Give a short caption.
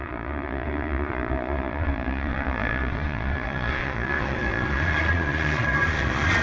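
Boeing 777-200ER twin-jet climbing out after takeoff and passing overhead.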